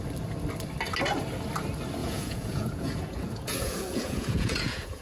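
Cooking over an open wood fire: a metal ladle stirring in a pot on a clay stove, with sharp clicks and knocks (the loudest about a second in) and a rustling stretch about four seconds in, over a steady low rumble.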